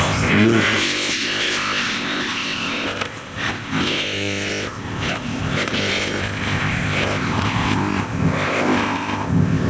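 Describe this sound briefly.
Motocross dirt bike engines revving up and down as riders work the throttle around the track.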